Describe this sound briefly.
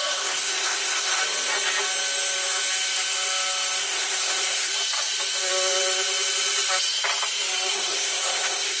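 Electric angle grinder with a wire cup brush running steadily against a charred wooden board, scrubbing off the burnt surface layer to expose the grain.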